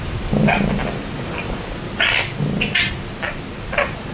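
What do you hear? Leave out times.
Budgerigar chirping in short separate calls.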